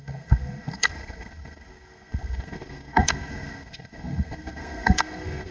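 Computer mouse clicking: three sharp clicks about two seconds apart, with fainter knocks between them.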